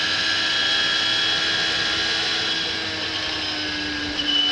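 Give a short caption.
Radical SR3 race car's engine heard through the onboard camera at high revs, its pitch holding steady with slow rises and falls.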